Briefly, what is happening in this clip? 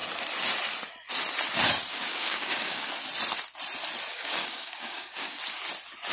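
Dry sugarcane leaves and cut cane tops rustling and crunching, with irregular crackles as they are handled and walked over.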